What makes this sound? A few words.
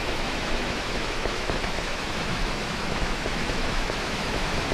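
waterfall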